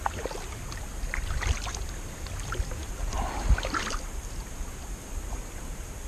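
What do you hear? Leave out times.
Kayak being paddled: paddle blades dipping and water splashing and dripping.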